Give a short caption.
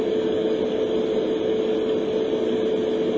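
Steady hum of a small electric motor running, holding one steady tone.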